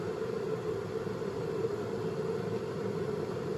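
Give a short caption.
Electric kettle heating water toward the boil: a steady rushing noise that grows slowly louder.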